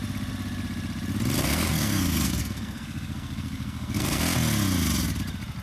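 2019 Suzuki Boulevard M90's 1500cc fuel-injected, liquid-cooled V-twin being revved in place: a rev falling back at the start, then two more throttle blips about 1.5 and 4.5 seconds in, each rising and dropping back toward idle.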